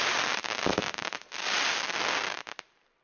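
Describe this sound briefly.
Pyroland Trueno Espanol fan-shaped firework battery.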